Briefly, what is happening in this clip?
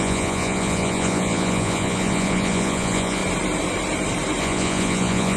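A steady machine-like drone with a low hum underneath.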